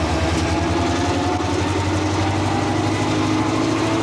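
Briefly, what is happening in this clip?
Soo Line diesel-electric locomotive's engine running.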